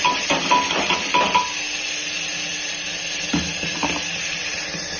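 Masala paste sizzling as it goes into hot oil in a pressure cooker. A spoon scrapes and taps against the steel bowl in a quick run of ringing clicks for the first second and a half, and there is one knock about three and a half seconds in.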